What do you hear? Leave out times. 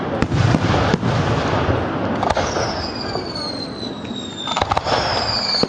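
Fireworks display: a rapid, continuous run of aerial shell bangs, with several high whistles gliding down in pitch.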